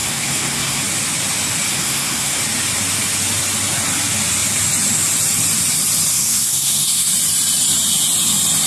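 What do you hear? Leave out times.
Plastic lollipop-stick extrusion line running.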